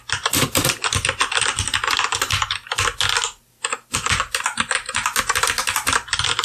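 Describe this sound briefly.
Fast typing on a Corsair mechanical gaming keyboard with Cherry MX switches: a dense clatter of key strokes with a few brief pauses.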